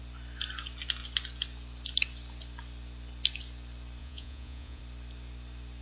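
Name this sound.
clicks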